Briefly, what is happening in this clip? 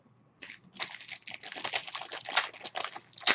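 Hockey card box and its wrapping being opened by hand.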